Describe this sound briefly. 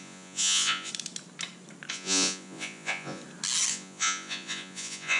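Hand ratchet clicking in repeated short bursts as bolts are loosened in the aluminium upper oil pan of a Nissan VQ37VHR V6, with metal clinks of the wrench and bolts in between.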